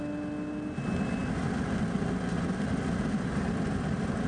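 Mazda RX-8's two-rotor rotary engine at about 9,000 rpm, its steady tone rising slightly, heard from inside the cabin. About half a second in, the clean tone gives way to a rougher, louder, uneven engine sound that carries on to the end.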